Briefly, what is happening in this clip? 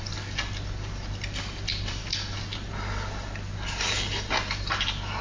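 Chewing of stir-fried bamboo shoot slices: many irregular crisp crunches and wet mouth sounds, with the odd tap of chopsticks on the bowl, over a steady low hum.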